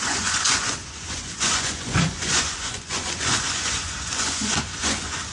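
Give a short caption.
Packing material crinkling and rustling as it is handled and crumpled by hand.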